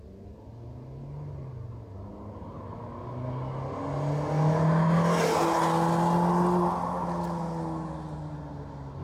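Citroen C4 VTS coupe with its stock exhaust, 2.0-litre 180 hp petrol four-cylinder, driving past under throttle. The engine note builds as it approaches, is loudest about five to seven seconds in, then fades as it goes away with its pitch dropping slightly.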